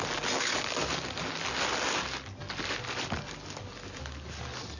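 Clear plastic bag crinkling as a top is pulled out of it, loudest in the first two seconds or so, then dying down to soft rustling.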